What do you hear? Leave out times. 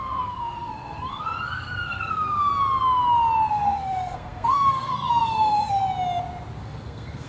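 An emergency vehicle siren wailing.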